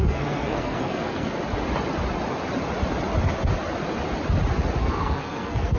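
Steady rushing of a creek's flowing water, an even hiss of noise, with a few brief low bumps on the microphone.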